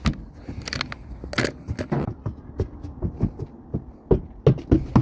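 Unpacking and handling sounds: irregular crunching and crinkling of packaging being torn or moved, with scattered clicks, then a quick run of sharp knocks near the end.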